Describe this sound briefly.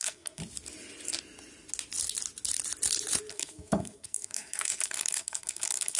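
Hockey card pack wrapper being torn open and crinkled in a series of crackly bursts as the cards are pulled out.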